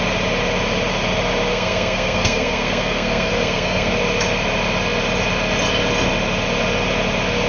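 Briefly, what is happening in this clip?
Compressed-air blowgun blowing air through a drilled carburetor float to force the flushed-in water out of it. There are two long hisses.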